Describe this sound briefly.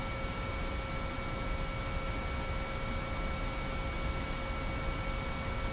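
Binaural-beat sine-wave tones: several steady pure pitches held unchanging over a constant hiss of white noise.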